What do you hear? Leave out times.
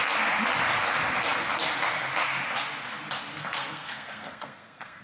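Table tennis balls clicking off tables and bats, many quick light hits from several tables overlapping and echoing in a sports hall.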